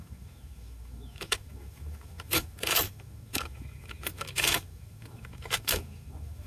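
About eight sharp metallic clicks and clacks from a Finnish M-28/30 Mosin-Nagant bolt-action rifle being handled and its action worked between shots. Several come in quick pairs, and the loudest falls a little past two and a half seconds in.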